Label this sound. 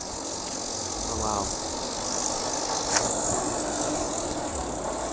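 ambience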